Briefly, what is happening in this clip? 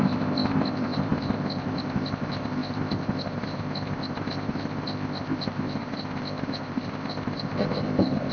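Aircraft cabin noise.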